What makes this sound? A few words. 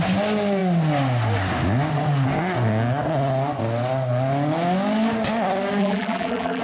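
rally car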